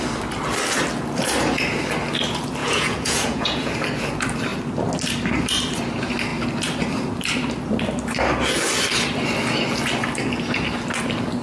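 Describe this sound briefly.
Close-up eating sounds: biting and tearing soft stewed lamb off the bone and chewing it wetly, in irregular bursts of short, sharp, wet noises.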